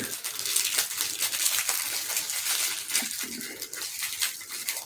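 Small pressed candies rattling and clicking against each other in a small candy container as they are shaken and picked out, a dense run of light clicks that stops just before the end.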